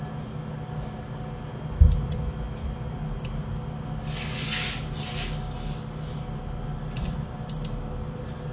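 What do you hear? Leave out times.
Scattered computer keyboard and mouse clicks as a 3D program is operated, over a steady low hum.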